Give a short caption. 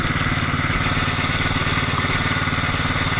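Cub Cadet XT1 lawn tractor's engine running steadily while its front blade pushes heavy snow.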